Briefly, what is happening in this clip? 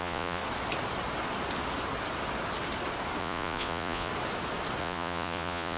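Steady rain: an even hiss with scattered sharper ticks.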